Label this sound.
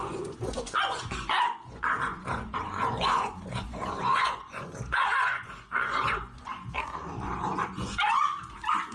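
puppy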